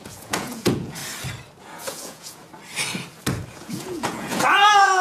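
Karate sparring on a wooden floor: bare feet slapping and shuffling, with sharp knocks of blocks and short breaths. About three and a half seconds in, a loud, drawn-out kiai shout starts and is held on one pitch.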